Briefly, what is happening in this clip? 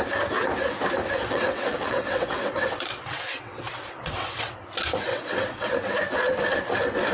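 Wooden rolling pin rolling out lavash dough on a floured board.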